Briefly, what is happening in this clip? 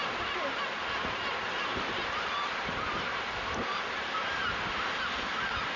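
Seabird colony calling: many short, wavering calls overlapping continuously over a steady wash of wind and surf.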